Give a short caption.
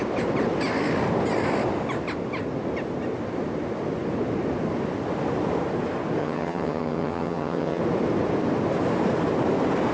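Small waves breaking and washing steadily on a sandy beach.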